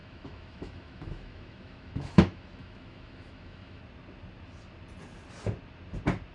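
Cardboard boxes being handled and set down on a table: knocks and thumps, the loudest about two seconds in and two more near the end.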